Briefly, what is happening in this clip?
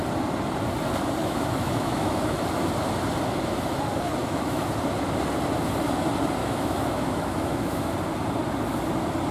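Steady, even rumble of fishing-boat engines mixed with the wash of choppy water.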